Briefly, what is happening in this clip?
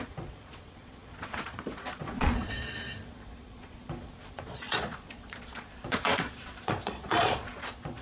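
Stainless steel colander and mixing bowl being handled while raw chicken pieces are moved: scattered knocks and clatters of metal.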